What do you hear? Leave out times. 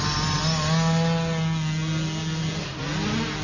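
Several mini dirt bike engines revving up and down as the small bikes ride past, their pitches rising and falling and overlapping.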